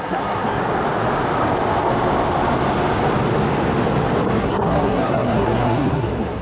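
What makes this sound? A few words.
vehicle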